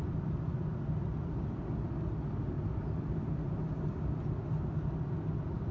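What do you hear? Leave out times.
Airbus A330-300 cabin noise in flight.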